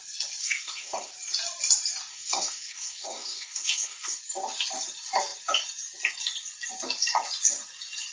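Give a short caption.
Chopped shallots and fenugreek seeds sizzling and crackling in hot oil in a clay pot.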